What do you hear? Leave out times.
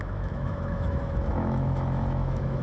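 A steady motor drone with a constant whine, overlaid with scraping and rubbing as the covered camera moves against plastic.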